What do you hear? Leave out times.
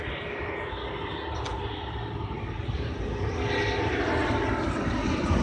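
Aircraft flying over, its engine noise growing steadily louder, with tones that slowly fall in pitch.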